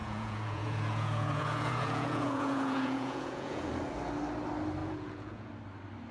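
A Porsche 911's flat-six and a Nissan GT-R's twin-turbo V6 passing at speed on the track. Their engines swell to a peak about two and a half seconds in, then fade as the cars pull away.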